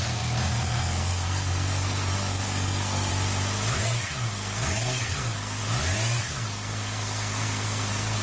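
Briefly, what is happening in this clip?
2012 Yamaha R6's 600 cc inline-four starting on the stock exhaust, catching at once and settling into a steady idle.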